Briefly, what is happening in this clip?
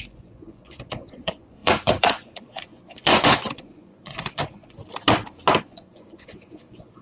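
Plastic snap clips of a laptop's bottom cover popping loose as the cover is pried off: a string of sharp, irregular clicks and short crackling scrapes.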